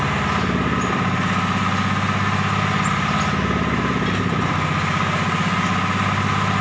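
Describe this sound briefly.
Diesel engine of a homemade 'ledok' dump truck running steadily, its pitch wavering slightly, while the tipper bed lifts to dump a load of soil. A steady high whine runs above the engine.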